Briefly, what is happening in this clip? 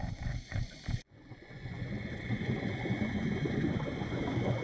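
Underwater noise of moving water and bubbling, picked up while diving.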